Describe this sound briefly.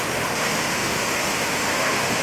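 Small rocky waterfall pouring steadily, a loud even rush of falling water breaking over a man's back and splashing into the shallow pool below.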